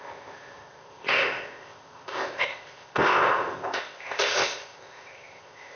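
Several short knocks and scuffs from hands handling the wooden organ keyframe while greasing its metal back pins. The loudest comes a little past three seconds in.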